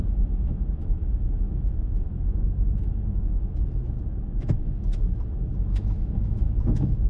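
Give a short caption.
Interior cabin noise of an Acura MDX moving slowly on wet pavement: a steady low rumble of engine and tyres. Scattered sharp ticks come through it.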